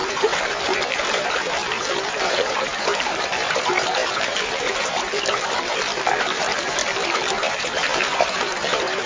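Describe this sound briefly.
Steady trickling, flowing water: a continuous hiss with fine crackle that does not change.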